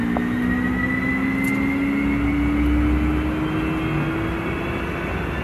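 Boeing 727's auxiliary power unit cranking and spooling up during its start, a steady whine climbing slowly in pitch over a low rumble.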